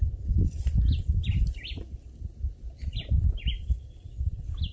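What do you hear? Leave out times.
Small birds chirping, short high calls repeated over and over.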